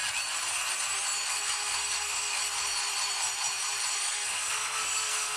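A rotary grinder cutting the ports of a Mazda F2T cylinder head during pocket porting: a steady, even grinding with a faint whine underneath, starting abruptly just before and holding without a break.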